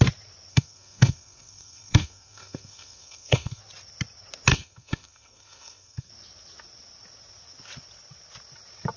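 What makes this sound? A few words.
wood chopping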